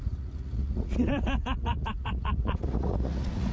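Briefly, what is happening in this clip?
Lifted Jeep Cherokee's engine running with its rear wheels spinning in deep snow, stuck; the Jeep is down to two-wheel drive with a blown differential.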